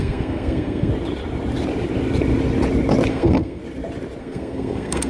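Steady low hum of an idling car engine, with one sharp thump about three and a half seconds in as a car door handle is pulled and the door unlatches.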